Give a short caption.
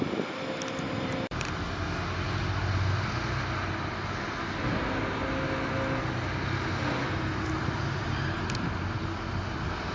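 Heavy diesel engine of earthmoving machinery running and working.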